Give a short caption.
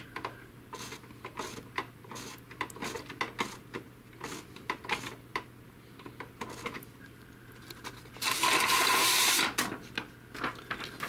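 HP DeskJet 2130 inkjet printer feeding and printing a sheet: its paper-feed and carriage mechanism clicks irregularly over a faint steady hum.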